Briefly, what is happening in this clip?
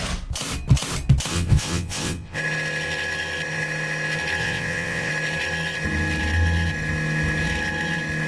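Plywood sheets being handled, slid and rubbed across a wooden tabletop, with scattered knocks.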